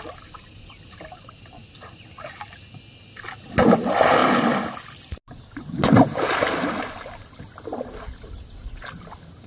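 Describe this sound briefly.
Oars of a small wooden rowboat pulled through the water.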